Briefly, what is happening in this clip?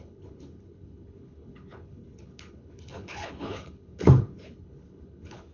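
Ballpoint pen writing on a paper form on a wooden table: faint scratching and small taps.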